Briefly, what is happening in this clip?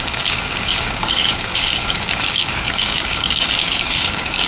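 A Pathescope Baby hand-crank projector of around 1930 running a 9.5 mm film.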